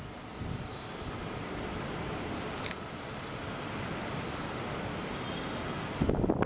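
Steady hum of city traffic heard from high above the streets, with wind buffeting the microphone, hardest near the end.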